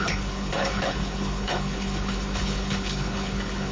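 Scattered sharp clicks with faint rustling as flower stems are handled and pushed into the chicken wire of a pedestal bowl, most of the clicks in the first two seconds, over a low steady hum.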